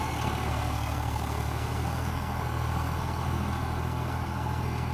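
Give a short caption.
Eicher 548 tractor's diesel engine running steadily at a constant speed, with no revving, while the tractor sits in deep paddy-field mud.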